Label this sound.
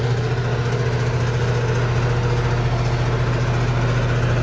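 motor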